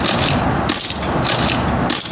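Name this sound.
airsoft gun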